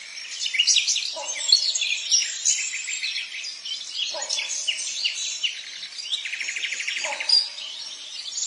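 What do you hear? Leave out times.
A chorus of birds: many small birds chirping and twittering continuously.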